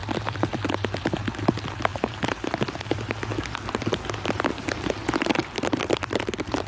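Rain falling: a dense, steady patter of many separate drops.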